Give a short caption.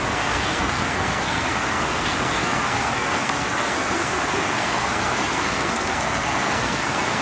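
Steady outdoor background noise: an even rushing hum with no distinct events, the kind of mix of wind, distant traffic and far-off activity heard in an open-air enclosure.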